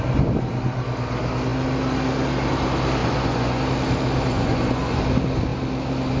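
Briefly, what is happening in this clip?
John Deere 8130 tractor's six-cylinder diesel engine idling steadily.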